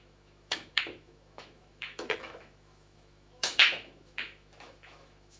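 Pool shot: the cue tip strikes the cue ball and, a quarter second later, the cue ball clacks into the object ball, followed by a cluster of rattling knocks as the ball drops into the pocket. About three and a half seconds in comes the loudest sharp knock, then a few lighter clicks of billiard balls.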